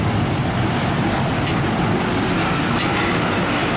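Instant noodles simmering in a soupy sauce in a wok, stirred with a long-handled metal spatula, with a couple of light scrapes on the wok, over a steady loud rushing roar.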